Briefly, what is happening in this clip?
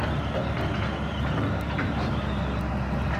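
Diesel engine of a SANY SR150C crawler rotary drilling rig running steadily under load as the rig drives down off a lowboy trailer on its tracks, with a few faint clicks.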